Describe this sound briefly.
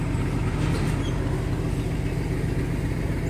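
Moving passenger train heard from an open carriage window: steady rumble and wheel clatter on the rails.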